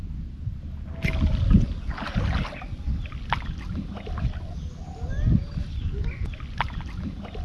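Shallow water splashing and sloshing in two short bursts early on, over a steady low wind rumble on the microphone; faint short chirping calls come in over the second half.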